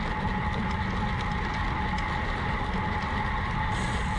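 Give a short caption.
Steady rush of wind and road noise from cycling on a road, with a steady hum.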